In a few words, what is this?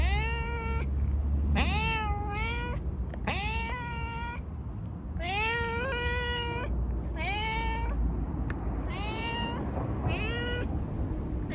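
cat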